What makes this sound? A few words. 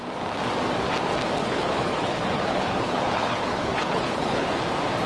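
hiss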